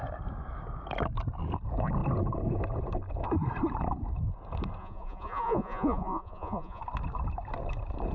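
Sea water gurgling and sloshing over a camera held at the surface and then dipped under: a muffled, continuous underwater rumble with bubbling and splashes.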